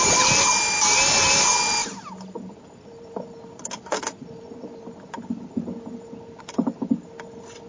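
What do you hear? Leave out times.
Workbench sounds: clicks and knocks of tools and wood pieces being handled and set down.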